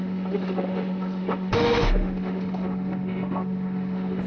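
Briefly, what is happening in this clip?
Steady electric machinery hum in a locomotive workshop, with a handful of short, loud knocks or bangs breaking over it at irregular intervals.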